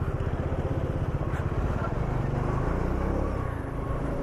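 Motorcycle engine running at low speed, with a steady low pulsing beat, heard from the rider's seat.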